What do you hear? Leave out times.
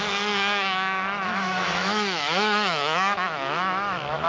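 Several motocross dirt bike engines revving hard on the track, their pitch rising and falling quickly with the throttle as they ride over bumps and jumps.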